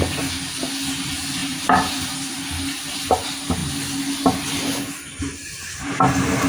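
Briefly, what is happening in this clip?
A wooden rolling pin rolls out stuffed holige dough on a floured board, with scattered light knocks of the pin.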